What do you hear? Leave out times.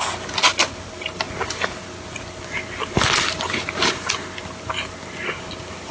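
A man chewing a mouthful of Burger King Rodeo King burger close to the microphone.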